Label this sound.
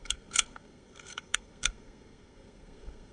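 rifle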